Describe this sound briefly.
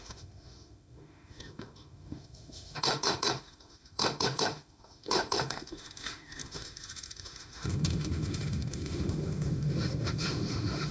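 Plastic bag crinkling and rustling in short bursts as it is handled, alongside light scraping of a metal sieve and bowl.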